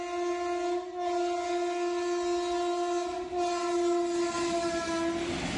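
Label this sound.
train horn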